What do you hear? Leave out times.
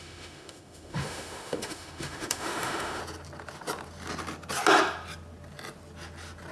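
Cardboard box being handled and opened by hand.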